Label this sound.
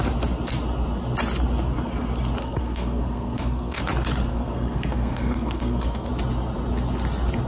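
card sleeve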